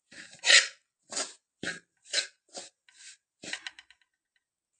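A metal spatula stirs semolina roasting in ghee and scrapes against the bottom of a steel pot. There are about eight short scraping strokes, roughly two a second, which stop about four seconds in.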